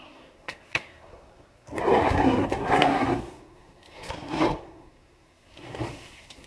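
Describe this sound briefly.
Ratchet wrench with a 21 mm socket clicking in short quick runs while a tight oil drain plug is worked loose.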